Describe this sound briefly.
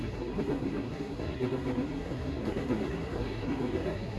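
Freight train of coal gondolas rolling past close by, steel wheels clacking rhythmically over the rail joints. The sound dips just after the locomotive goes by.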